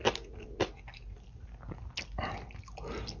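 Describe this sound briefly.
Close-miked chewing of a mouthful of food: many small, irregular clicks and crunches from the mouth.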